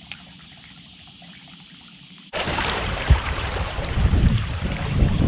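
Wind buffeting the microphone on open water, a loud gusty rumble that starts abruptly about two seconds in. Before it there is only a faint steady hum and a single click.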